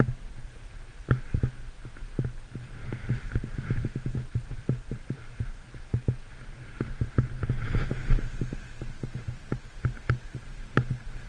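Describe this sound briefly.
Muffled, steady low rumble with frequent irregular thumps and knocks, heard through a body-mounted action camera as a rider descends through deep powder snow. The noise swells and fades with each turn.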